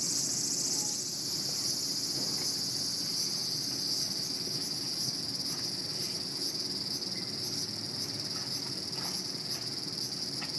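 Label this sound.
insects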